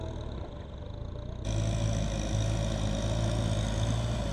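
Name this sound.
tractor engine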